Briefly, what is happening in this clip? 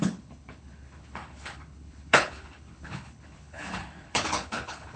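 Scattered clicks, knocks and rustling from handling a phone and adjusting lights.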